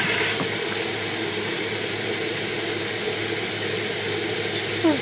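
Water poured from a glass into a stainless steel pot of simmering vegetables on a gas stove, over a steady hiss from the pot; a short, louder hiss at the very start.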